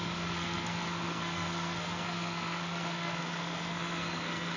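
Electric blender (a countertop mixer-grinder) running at a steady high speed, blending a jar of cold coffee, its motor giving a strong steady hum under a loud whirring hiss.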